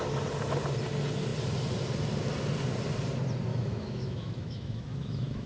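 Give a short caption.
Car engine revving hard as a stuck car's wheels spin in deep mud.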